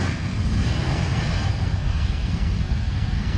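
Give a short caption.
Jet airliner engines at high power on the runway.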